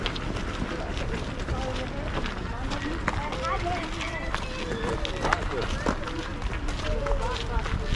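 Footsteps crunching on a gravel path while walking, with indistinct voices talking in the background.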